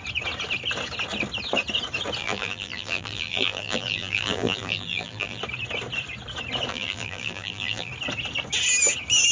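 A brood of young white chicks peeping continuously in a dense chorus of short, high-pitched chirps. About eight and a half seconds in, four much louder, shrill peeps ring out close by.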